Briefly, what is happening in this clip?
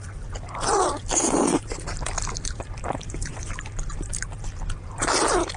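Close-miked eating: a roasted whole bird being torn apart by hand and its meat bitten and chewed, with irregular crunches and longer tearing sounds.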